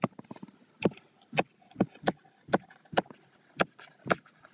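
Pen stylus clicking against a tablet's writing surface while handwriting: about a dozen sharp, irregular clicks.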